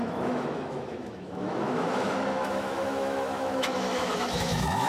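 Ferrari F40's 2.9-litre twin-turbo V8 with a Tubi exhaust starting up and settling into a loud, busy idle, then revved briefly near the end.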